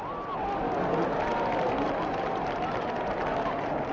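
A large cricket crowd in the stands making a steady din of cheering and shouting, with single voices calling out above it.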